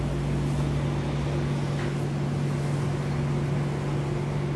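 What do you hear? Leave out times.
Steady low hum with a hissing background, from an unnamed running machine or appliance in the room. Faint, scattered scrapes of a metal carving instrument shaving a wax tooth block are heard under it.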